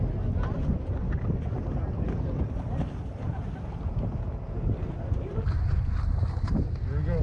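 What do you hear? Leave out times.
Wind buffeting the microphone in a steady low rumble over the wash of sea water around a boat.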